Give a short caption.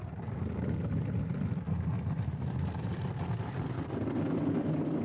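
Automatic tunnel car wash heard from inside the car: a loud rush of water spray and wash equipment working over the roof and windshield.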